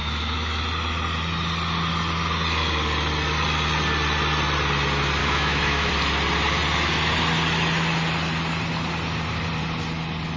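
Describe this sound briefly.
Kubota M6040SU tractor's four-cylinder diesel engine running steadily under load while its rear rotary tiller churns through wet paddy mud.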